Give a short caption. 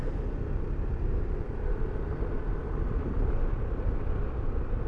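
Wind rushing over the microphone of a Yamaha NMAX 155 scooter being ridden along a road, its single-cylinder engine and drive running steadily under the wind.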